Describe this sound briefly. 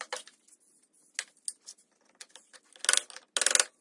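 A rubber mallet knocking the joints of a wooden drawer box together: repeated bursts of rapid, sharp tapping with short quiet gaps between them.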